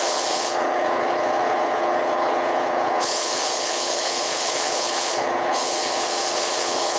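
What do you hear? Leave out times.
Air touch-up spray gun hissing as it lays light misted coats of Partall PVA film mold release at high air pressure.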